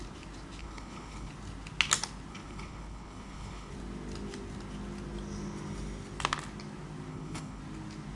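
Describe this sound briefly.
Small scissors snipping through the plastic blister pack of a coin-cell watch battery.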